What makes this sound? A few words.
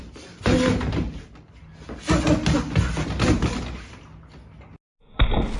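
punching dummy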